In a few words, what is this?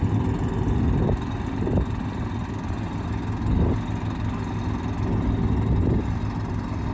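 boat engine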